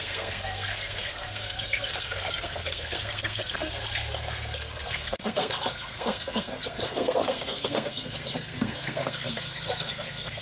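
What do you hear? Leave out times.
Chickens clucking faintly.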